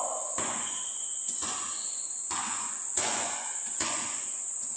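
A basketball bouncing on a gym court floor about five times at uneven intervals, the loudest a little after three seconds in, over a steady high-pitched insect drone.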